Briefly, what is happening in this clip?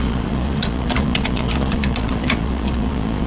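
Typing on a computer keyboard: quick keystrokes in irregular runs separated by short pauses, over a faint steady hum.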